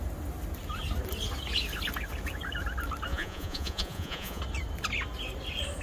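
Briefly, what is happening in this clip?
Budgerigars chirping and chattering: many quick high chirps and short rapid runs of notes, with a few sharp clicks among them, over a steady low hum.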